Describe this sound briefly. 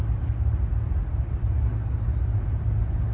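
Steady low rumble of a Fuxing high-speed train running at speed, heard from inside the carriage.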